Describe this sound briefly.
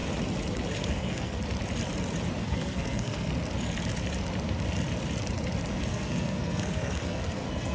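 Steady low rumble of wind buffeting the microphone, mixed with bicycle tyres rolling over brick paving.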